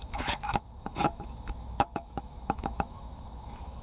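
Handling noise from a hand-held GoPro: about ten irregular sharp clicks and knocks in the first three seconds, over a low steady rumble that goes on after them.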